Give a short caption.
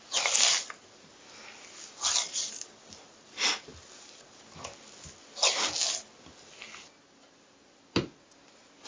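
Hands mixing flour with mashed steamed pumpkin and kneading it into bread dough in a glass bowl.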